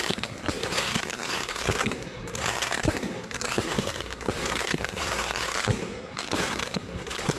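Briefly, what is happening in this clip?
Toschpyro Gigaverbund, a 144-shot firework compound cake, firing: one shot.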